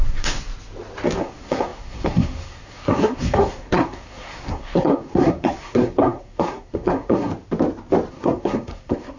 Sound effects > Objects / House appliances
People interaction noise - 4
A series of me recording multiple takes in a medium sized bedroom to fake a crowd. Clapping/talking and more atypical applause types and noises, at different positions in the room. Here interacting with different objects and stuff. Recorded with a Rode NT5 XY pair (next to the wall) and a Tascam FR-AV2. Kind of cringe by itself and unprocessed. But with multiple takes mixed it can fake a crowd. You will find most of the takes in the pack.